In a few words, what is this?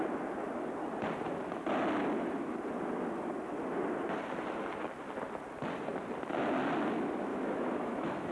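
fireworks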